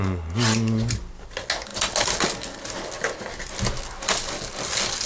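Plastic shrink-wrap crinkling and tearing as it is stripped off a sealed box of trading cards, in quick irregular crackles from about half a second in.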